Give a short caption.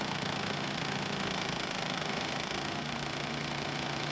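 Woodland Mills HM130 portable bandsaw mill, its gas engine running and the blade sawing through a punky oak log.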